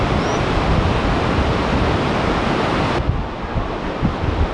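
Waterfall rushing through a narrow rock gorge, a loud, steady hiss of falling water. About three seconds in, the highest hiss drops away sharply and the lower rush goes on, with wind buffeting the microphone.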